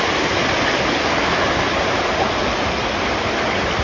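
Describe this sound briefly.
Steady rushing of water in a shallow, rocky creek.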